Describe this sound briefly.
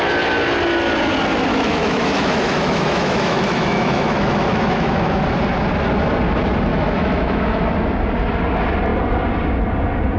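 Jet airliner's engines passing close.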